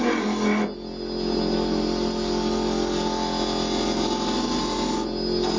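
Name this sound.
wood lathe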